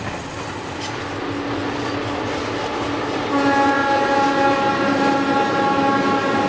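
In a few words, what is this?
train horn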